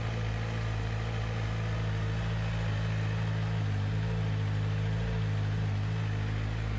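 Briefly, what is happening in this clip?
Stock 2024 Suzuki GSX-R 1000's inline-four engine idling steadily through its factory exhaust, with no revving.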